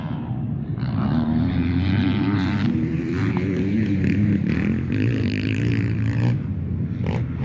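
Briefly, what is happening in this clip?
Motocross dirt bike engines racing, revving up and down over and over as the riders work the throttle around the track.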